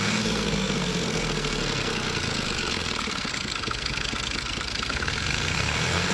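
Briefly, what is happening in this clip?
Fiat 480 tractor's three-cylinder diesel engine running rough while air is bled from its fuel system at the loosened injector lines.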